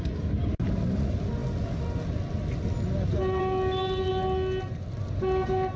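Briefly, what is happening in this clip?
Street traffic rumbling steadily.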